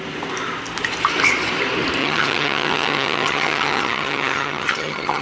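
Wooden spatula stirring thin, watery rasam in a clay pot: a steady swish of liquid with a few light clicks.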